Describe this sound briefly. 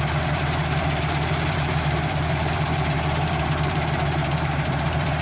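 Massey Ferguson 3660 GE tractor and its towed Volentieri-Pellenc 8050 harvester running steadily while harvesting olives, a deep, even engine drone.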